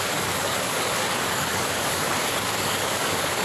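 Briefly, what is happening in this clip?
Steady rushing of a shallow moorland stream, the Rookhope Burn, flowing over flat rock ledges.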